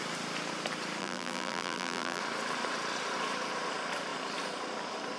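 Steady outdoor background noise: an even rushing sound with a faint low hum and a few soft clicks.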